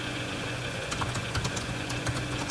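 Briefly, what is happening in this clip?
Computer keyboard being typed on, keystrokes clicking in bursts with short pauses between them.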